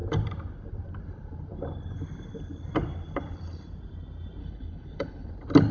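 A pipe vise and metal pipe being handled: a few scattered metal clinks and knocks as the vise's screw handle is turned and the pipe is shifted in the jaws. The loudest knock comes about five and a half seconds in.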